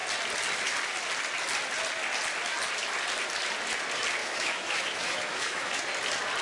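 Large crowd of fans applauding steadily, a dense continuous clapping.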